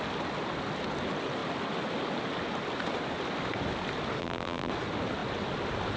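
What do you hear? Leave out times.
Steady outdoor background noise.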